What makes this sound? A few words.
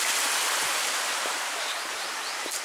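stream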